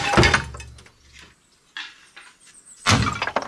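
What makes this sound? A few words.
roof tiles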